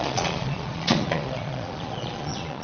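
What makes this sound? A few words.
knife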